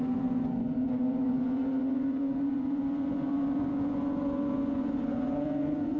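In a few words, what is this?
race car engine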